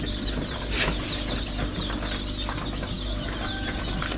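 Many young chicks peeping: short falling chirps, rapidly repeated and overlapping, over a steady low hum of running machinery. A single sharp knock about a second in.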